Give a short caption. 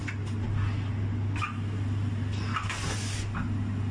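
Edge sealing machine for phone boxes running.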